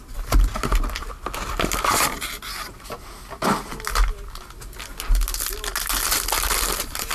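A Panini Mosaic basketball card pack being torn open, its wrapper crinkling in irregular bursts, with sharp crackles about half a second in and again near the middle.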